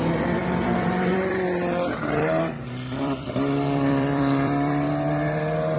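Four-cylinder front-wheel-drive dirt track race car engine running hard, revs climbing. The revs drop off sharply about two and a half seconds in. A second later they pick up again and climb to hold high.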